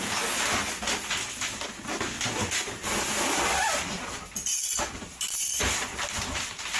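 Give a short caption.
Gift wrapping paper rustling and crinkling in irregular bursts as it is folded and pressed around a large cardboard toy box.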